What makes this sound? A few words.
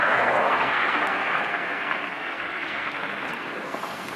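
passing vehicle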